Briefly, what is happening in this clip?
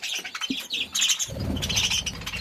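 Budgerigars chattering in an aviary: a continuous stream of rapid high chirps and warbles.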